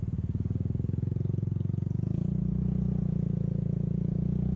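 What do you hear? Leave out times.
A Honda ATV's single-cylinder engine runs under load on a muddy trail, rising and falling in pitch as the throttle is worked.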